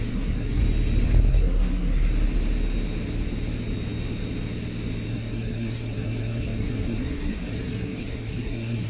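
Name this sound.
microlight engine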